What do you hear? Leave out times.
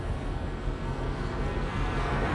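Vehicle engine idling with a steady low hum.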